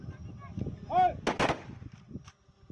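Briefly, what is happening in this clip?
Ceremonial rifle volleys fired into the air by a guard of honour in salute at a funeral.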